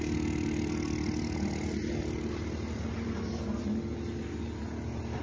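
SL11C vacuum cup therapy machine's suction pump running with a steady low hum.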